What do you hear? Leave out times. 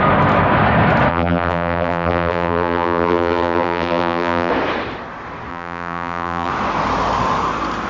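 Airbus A330-300 jet on landing approach with Rolls-Royce Trent 700 engines, passing low overhead.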